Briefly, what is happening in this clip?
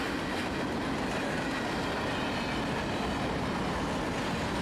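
Freight train of boxcars, tank cars and covered hoppers rolling past, its wheels running on the rails with a steady, loud noise.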